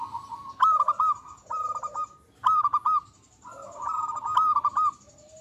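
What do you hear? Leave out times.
Local zebra dove (perkutut) singing.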